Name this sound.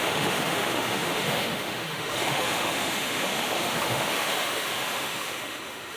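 car road noise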